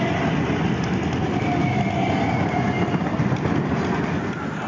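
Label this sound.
train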